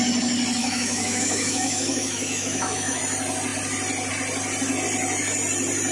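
Vibratory bowl feeder with linear track and hopper running: a steady electric hum with small metal parts rattling as they are shaken along.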